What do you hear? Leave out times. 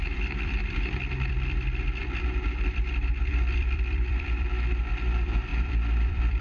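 Engine of a half-scale dirt late model race car running hard at racing speed, with wind rumble on a roof-mounted microphone.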